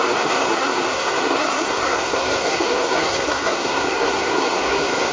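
Handheld hair dryer blowing steadily on damp braided hair, a constant rush of air.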